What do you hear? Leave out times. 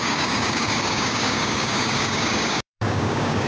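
Fountain jets splashing into a pool: a steady rush of falling water.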